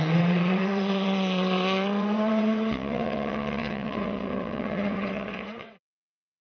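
Ford Fiesta rally car's engine running under load at a fairly steady pitch that creeps up slightly, its tone changing about two and a half seconds in, then cutting off suddenly near the end.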